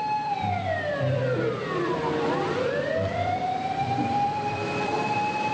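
Fire engine siren wailing: a steady tone that slides down slowly for about two seconds, then climbs back up and holds at its high pitch.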